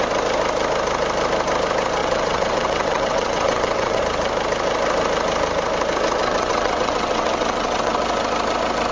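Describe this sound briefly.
1.6 HDi four-cylinder diesel engine idling steadily after the auxiliary drive belt and automatic tensioner replacement, the new belt turning over its pulleys.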